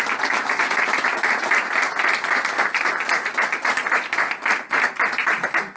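Small seated audience applauding, dense clapping that thins out to a few separate claps and dies away near the end.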